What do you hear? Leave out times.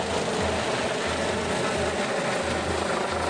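Helicopter flying overhead and climbing away, a steady rotor and engine drone with an uneven low rumble underneath.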